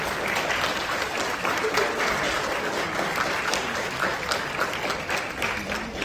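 Audience applauding, a dense steady clapping that eases slightly toward the end.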